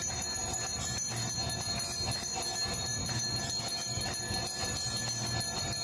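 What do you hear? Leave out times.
Temple bells rung without pause for an aarti, a dense continuous clanging of many steady high tones.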